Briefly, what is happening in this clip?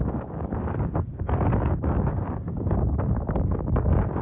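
Strong wind buffeting the microphone: a loud, gusty rush that swells and eases with the gusts.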